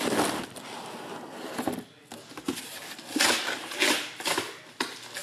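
Cardboard trading-card boxes being slid and handled: a run of irregular scrapes, rustles and a few light knocks.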